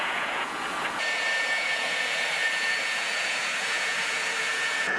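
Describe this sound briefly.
Jet aircraft engines running on an airfield flight line.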